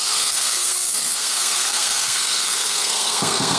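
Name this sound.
power tool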